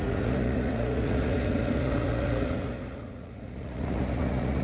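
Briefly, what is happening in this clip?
Motorcycle engine accelerating.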